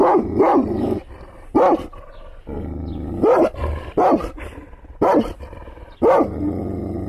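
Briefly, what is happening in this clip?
Kangal shepherd dog barking angrily: deep barks repeated in quick runs of several at a time with short pauses between, continuing throughout.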